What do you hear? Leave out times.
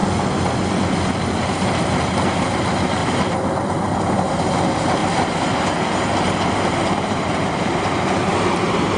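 Crown Sumo rice combine harvester running steadily while harvesting paddy: a continuous engine drone mixed with the noise of its cutting and threshing machinery.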